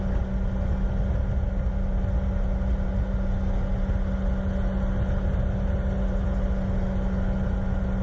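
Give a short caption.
Gyrocopter in flight: its engine and propeller drone at a steady pitch, with heavy wind rushing on the open-cockpit microphone.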